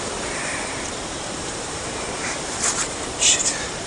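Steady, quiet riverside background hiss, with a few brief soft water splashes in the second half as a Murray cod is lowered back into the river shallows.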